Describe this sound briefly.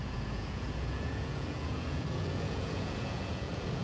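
Bus engine and road noise.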